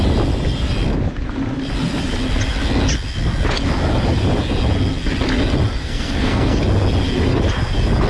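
Mountain bike riding fast down a dirt forest trail: steady tyre rumble on the dirt and rattling of the bike, with a few sharp knocks over bumps a few seconds in, and wind buffeting the camera microphone.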